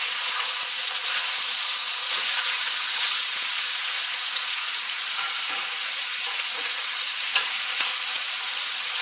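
Chicken thighs frying in hot oil in a stainless steel pan, a steady sizzle. A couple of sharp clicks come about seven seconds in as the pieces are turned over with tongs.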